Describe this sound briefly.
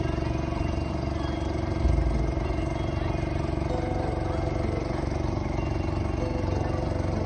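Motorboat engine running steadily under way, a constant hum with irregular low thumps.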